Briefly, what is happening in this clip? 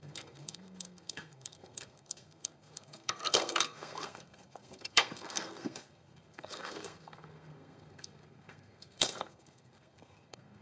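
An oxy-fuel cutting torch hisses steadily, heating a seized, rusted exhaust-manifold stud in a cast-iron cylinder head so that it can be turned out.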